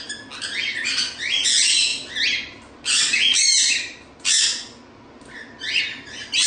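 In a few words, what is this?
parrot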